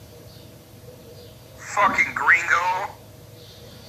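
A person's voice speaking briefly, for about a second in the middle, over a phone or voice-chat line; otherwise faint background with a low steady hum.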